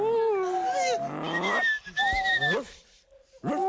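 A person's voice making long, wavering, wordless sounds, sliding in pitch and then holding a high note for about a second. It breaks off, and a short rising sound comes near the end.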